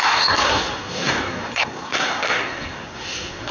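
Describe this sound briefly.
Table tennis ball being struck back and forth, sharp clicks of the ball on the bats and bouncing on the table in quick rallies.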